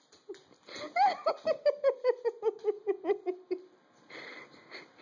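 A person laughing: a fast run of short 'ha' pulses, about five a second, falling in pitch over nearly three seconds, starting about half a second in.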